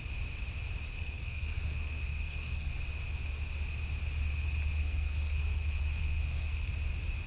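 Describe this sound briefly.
Steady evening insect chorus, a constant high-pitched trill.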